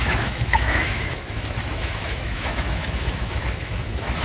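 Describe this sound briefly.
A quiet stretch with a few faint scrapes and taps of a hand hoe working soil, over a low steady rumble.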